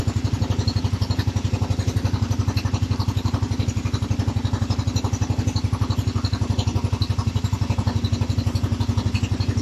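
Small fishing boat's engine running steadily under way, with a rapid, even chugging beat.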